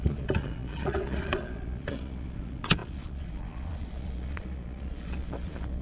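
Knocks, clatter and rattles of curbside junk being handled: a wire rack and a small metal wire stand picked up and set down, with a brief metallic ring early on and a sharp clack about two and a half seconds in, over a steady low rumble.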